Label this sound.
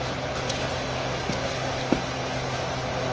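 electrical hum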